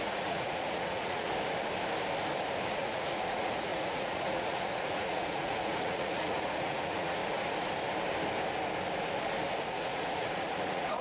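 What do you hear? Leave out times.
Steady, unbroken rushing hiss of air in a spray booth as a compressed-air spray gun applies spray-on chrome, with the booth's ventilation running underneath.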